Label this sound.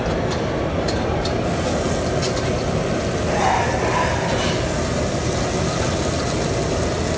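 frying fish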